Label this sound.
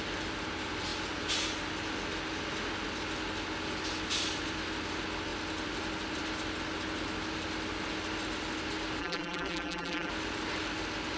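crane engine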